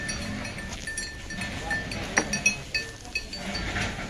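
Cattle-yard sounds around a cow feeding at a concrete trough: scattered short high chirps and light clinks, with one sharper clink a little past halfway.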